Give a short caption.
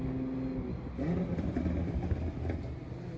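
Nissan GT-R's twin-turbo V6 driving alongside in traffic.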